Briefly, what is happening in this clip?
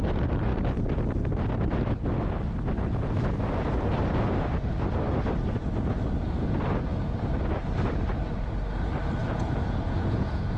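Steady loud wind buffeting the microphone of a road bike on a fast downhill descent.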